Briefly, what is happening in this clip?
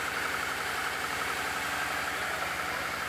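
Freshly swapped Subaru EJ25 turbocharged flat-four boxer engine idling steadily on its first run, while its cooling system is bled of air through a filler funnel.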